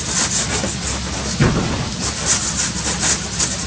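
Soft pastel stick dabbing and scraping on pastel paper in quick short strokes, faint and scratchy.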